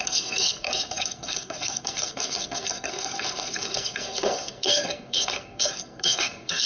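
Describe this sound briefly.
Wire balloon whisk clinking and scraping against the side of a stainless steel pot in quick, irregular strokes, mixing a condensed-milk mixture into whipped cream.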